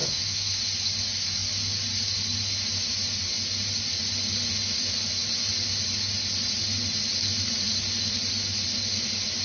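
Olive-oiled broccoli florets sizzling in a heavy grill pan over high heat: a steady high hiss.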